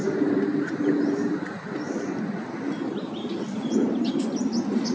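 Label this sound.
birds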